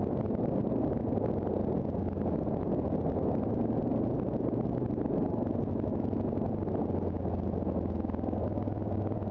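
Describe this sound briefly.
Yamaha Grizzly ATV engine running steadily at low speed over a rough dirt trail.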